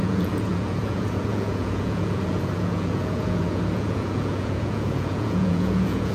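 Steady low hum and airy hiss of a running fan, with faint low tones coming and going.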